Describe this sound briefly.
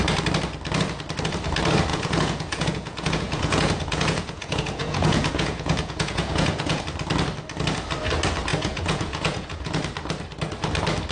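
Speed bag being punched, rebounding off its platform in a fast, continuous rattle of strikes.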